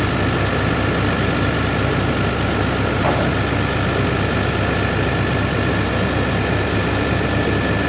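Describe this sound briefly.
Caterpillar D6 bulldozer's diesel engine running steadily while the dozer is driven onto a lowboy trailer, with four short, sharp metallic noises from its steel tracks and blade on the trailer deck, two of them close together.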